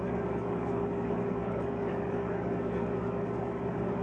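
A motor running steadily, a constant droning hum that holds one pitch without change.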